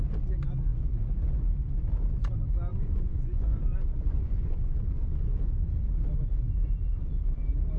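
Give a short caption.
Steady low rumble of a car's engine and its tyres on a dirt road, heard from inside the cabin.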